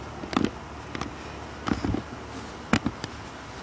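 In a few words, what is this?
clicks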